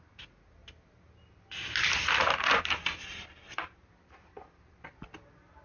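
A notebook page being turned: one paper rustle lasting about a second and a half, starting about one and a half seconds in. A few faint clicks of paper handling come before and after it.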